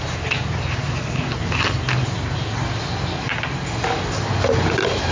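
Spice bottles and jars clicking and knocking as they are handled and set down on a countertop, a few sharp clicks with a cluster near the end, over a steady low hum.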